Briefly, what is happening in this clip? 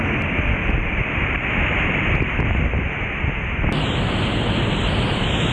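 Whitewater rapids rushing loudly and steadily around a kayak running a steep drop, picked up close by a GoPro on the boat's paddler.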